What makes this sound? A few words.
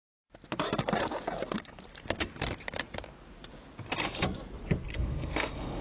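car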